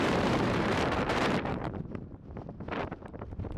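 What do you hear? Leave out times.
Strong gusting wind blowing across the camera microphone, loud and rising and falling in surges, easing briefly a few times.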